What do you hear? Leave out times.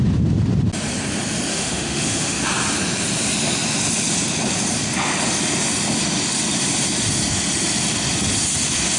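NZR AB-class steam locomotive working slowly along the line: soft exhaust chuffs over a steady hiss of steam, the beats coming closer together as it gathers speed.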